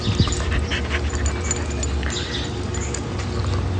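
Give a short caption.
Dogs panting and snuffling while nosing for plastic Easter eggs in the grass.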